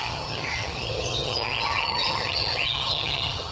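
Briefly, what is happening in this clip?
Several birds chirping and calling over one another.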